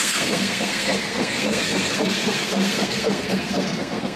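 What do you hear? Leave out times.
Narrow-gauge steam tank locomotive No. 190 Lyd pulling away past with its train: steam hiss.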